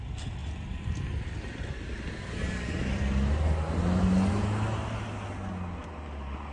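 Road vehicle engine approaching and passing, growing louder to a peak about three and a half seconds in and then fading.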